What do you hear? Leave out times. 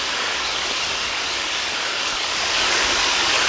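A small waterfall cascading over rocks in a creek.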